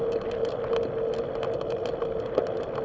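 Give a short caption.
Bicycle rolling along a paved path, heard from a bike-mounted camera: a steady hum with hiss and faint rattling ticks from the ride.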